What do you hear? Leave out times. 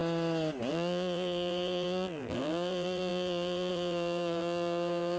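Two-stroke chainsaw running at high revs, held steady for stretches and blipped down and back up again and again.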